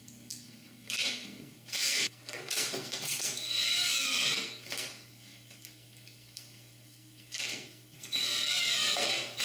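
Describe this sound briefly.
Cordless drill-driver driving screws through a tilt-and-turn window's bottom corner hinge into the uPVC sash, in several short runs with pauses between them.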